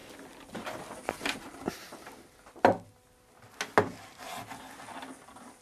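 Wooden knocks and bumps of an antique wooden rocking chair being tipped over and laid on its back on padding on a workbench. The loudest knock comes about two and a half seconds in, with two more about a second later.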